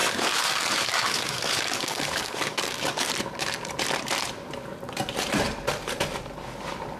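Aluminium foil crinkling as it is folded and crimped over the rim of a small metal pan. The crinkling thins out over the second half to a few light taps.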